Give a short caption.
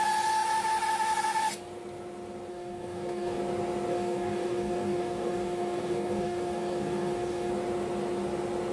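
Bandsaw running with a steady hum while a thick glued-up block of wood is fed through the blade.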